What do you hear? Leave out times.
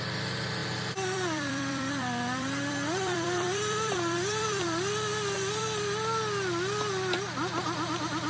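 Chainsaw revving and cutting through a fallen pine trunk, with its pitch wavering up and down as it works.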